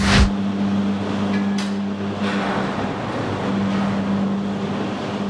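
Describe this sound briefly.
Steady mechanical hum under a rushing noise.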